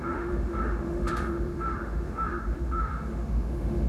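A bird calling faintly six times in an even series, about half a second apart.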